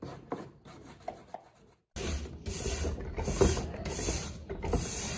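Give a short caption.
Hand brush scrubbing a rusty table fan's wire guard and housing in rhythmic back-and-forth strokes.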